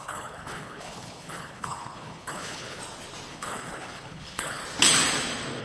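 Table tennis rally: the ball clicking off the bats and the table in an irregular run of hits, about one every half second to a second, with a louder sharp sound about four and a half seconds in.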